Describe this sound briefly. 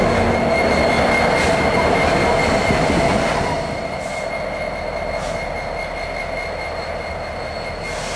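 Freight train cars and a diesel locomotive moving slowly through a rail yard.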